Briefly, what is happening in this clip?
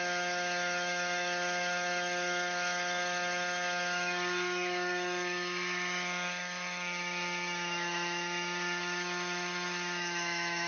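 A Boomerang 40 model aircraft's single-cylinder glow engine and propeller run steadily at high revs during preflight engine checks.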